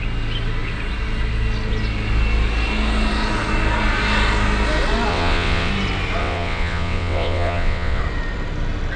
安朔門市, Senyong, Daren Township - outside the convenience store
Night outside the convenience store, Birds sound, Traffic sound
Taitung County, Taiwan, 28 March 2018, 07:39